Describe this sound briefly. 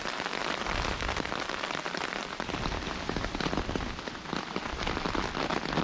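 Rain falling on a tarpaulin stretched over a hammock, heard from underneath: a steady dense hiss made of many small, sharp drop hits.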